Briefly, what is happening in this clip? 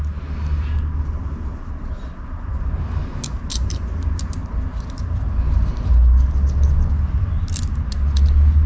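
Two gold aftermarket 60-tooth star ratchet rings for a DT Swiss hub clicking lightly against each other as they are handled, in three brief clusters of clicks, over a low steady hum.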